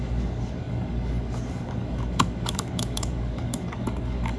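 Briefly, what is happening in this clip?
Logitech wireless mouse clicking under the fingers.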